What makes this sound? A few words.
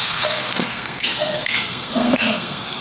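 surgical mallet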